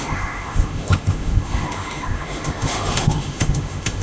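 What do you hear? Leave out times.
Computer mouse clicking.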